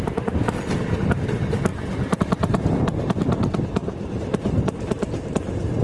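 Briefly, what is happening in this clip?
Low rumble of idling diesel locomotives while a small rail maintenance vehicle rolls along the track, its wheels clicking over the rail joints.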